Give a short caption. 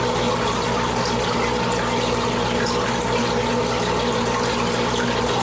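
Aquarium aeration bubbling and trickling steadily, as air from an airline and sponge filters rises and breaks at the water's surface, over a low steady hum.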